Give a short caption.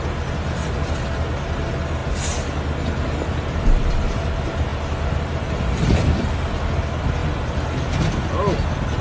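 Semi truck running with a steady low rumble.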